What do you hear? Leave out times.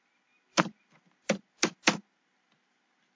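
Computer keyboard keystrokes: slow, irregular clicks of single keys being typed.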